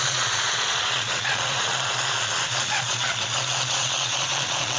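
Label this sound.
tractor engine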